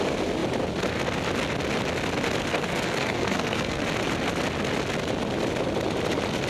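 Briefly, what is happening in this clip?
Motorcycle on the move at a steady speed.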